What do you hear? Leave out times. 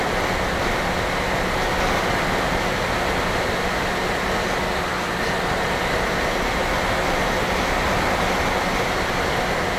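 Steady rush of wind and whine of a Dynam Hawk Sky RC plane's electric motor and propeller in flight, picked up by the onboard camera's microphone. The sound holds level and unbroken throughout.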